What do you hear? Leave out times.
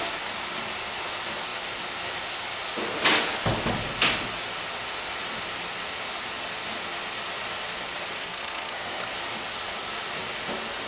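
Machinery running with a steady noise, broken by knocks.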